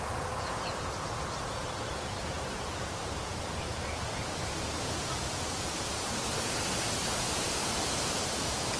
Morasko, Deszczowa roads - two trees
standing between two birches in rather athletic gusts of wind. thousands of tiny leaves spraying a blizzard of subtle noise and pulsating rustle. 120 degrees.